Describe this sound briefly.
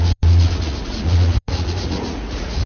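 Colored pencil rubbing back and forth on paper in shading strokes, with dull low pulses from the strokes on the table.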